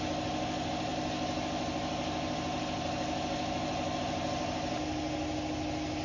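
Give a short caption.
Air compressor motor running steadily, building pressure in the air tank that will blow the museum's sugar-mill and steam-locomotive whistles.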